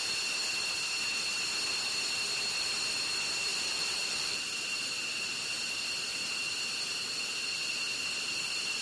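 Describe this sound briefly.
F-15E Strike Eagle jet engines running on the ramp: a steady high-pitched turbine whine over a loud hiss.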